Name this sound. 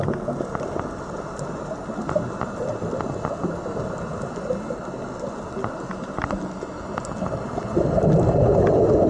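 scuba bubbles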